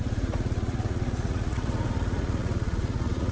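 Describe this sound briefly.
A small vehicle engine running steadily at a low, even speed, with no revving or stops.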